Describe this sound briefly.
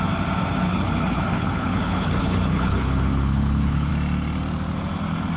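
Crown Sumo rice combine harvester running steadily as it drives and cuts through the paddy.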